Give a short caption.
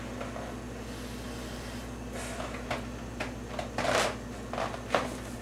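A latex balloon being blown up by mouth.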